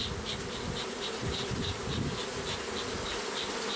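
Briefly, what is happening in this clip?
A mass of honeybees buzzing steadily in one continuous drone as a freshly cut-out colony settles onto and into its new hive box.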